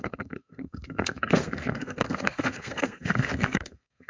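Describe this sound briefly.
Headset microphone being handled: hands rubbing and adjusting the headset right at the mic make a loud, dense run of clicks and scrapes in several bursts.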